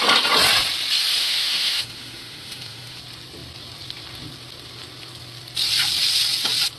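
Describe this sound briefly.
A kitchen knife chopping roasted eggplant on a wooden board in runs of quick taps.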